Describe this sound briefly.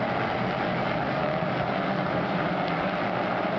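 Several Peugeot 308 Racing Cup cars, each with a turbocharged four-cylinder engine, running together as the pack goes through a hairpin. It is a steady, loud blend of engine notes.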